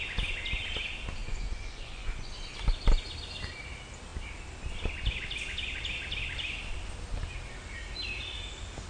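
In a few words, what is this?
bird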